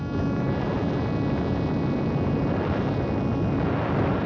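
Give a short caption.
Motor of a home-made RC model SU-27 fighter plane in flight, heard from a camera on board.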